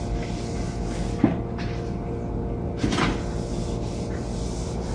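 Whiteboard being wiped with an eraser and touched with a marker: a sharp tap about one and a half seconds in and a short rub about three seconds in, over a steady low hum.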